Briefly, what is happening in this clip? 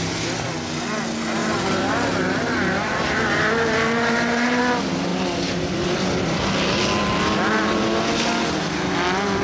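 Two open-wheel speedway race cars lapping a dirt oval. Their engines rise and fall in pitch again and again as they come off the throttle into the turns and pull back onto the straights.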